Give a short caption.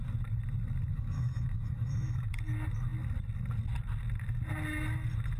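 A steady low rumble.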